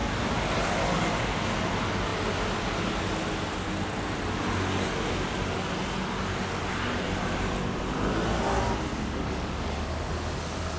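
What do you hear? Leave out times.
City street traffic: a steady wash of motor vehicle noise with a low engine rumble, and a few vehicles passing closer.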